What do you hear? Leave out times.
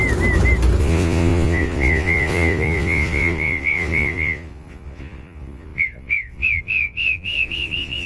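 A flock of domestic pigeons flapping out of their loft in a loud rush of wingbeats.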